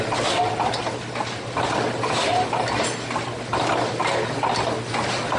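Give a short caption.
Klein Twin four-stroke twin-cylinder gas engine (National Transit Pump & Machine Co., circa 1912) running slowly, its valve gear and cam mechanism clattering and clicking steadily.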